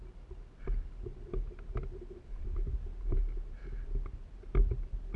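Footsteps through dry stubble and grass with rustling, and irregular knocks of the carried airsoft sniper rifle and its mounted camera, over a low handling rumble. The steps get louder and closer together near the end.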